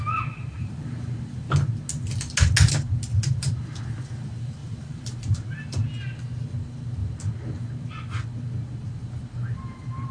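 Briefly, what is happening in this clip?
Computer keyboard clicks and key presses as code is typed and edited, over a steady low hum.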